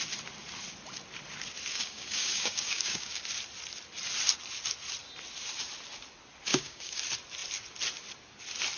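Gloved hands rustling and scraping through moss, earth and dry plant litter while packing it into the base of a pile of dead logs. There is one sharp knock a little after the middle.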